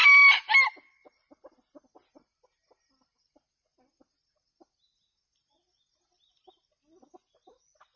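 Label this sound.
junglefowl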